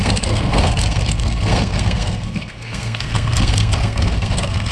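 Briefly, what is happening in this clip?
Road bike and its camera mount rattling hard over cobblestones: a dense, continuous clatter over a low rumble.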